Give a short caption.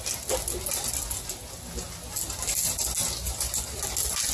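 Ground black pepper shaken from a glass shaker jar over a raw turkey.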